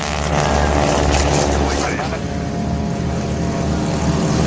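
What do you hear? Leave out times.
Propeller aircraft engines of North American T-6 Texan trainers running at high power as they take off and fly past. A steady propeller drone swells and fades several times.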